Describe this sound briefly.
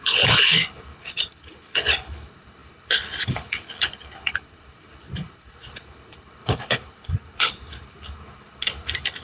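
Small steel parts clinking and clacking as metal bracket plates and bolts are handled and fastened onto an angle grinder's body. Scattered sharp clinks.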